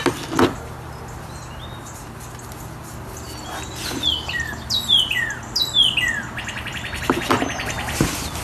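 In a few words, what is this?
tin lid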